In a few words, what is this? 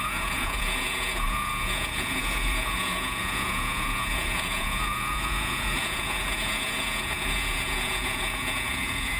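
race car engine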